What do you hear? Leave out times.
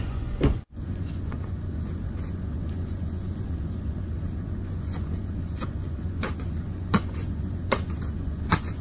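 Snow shovel digging at a stuck car's rear tyre.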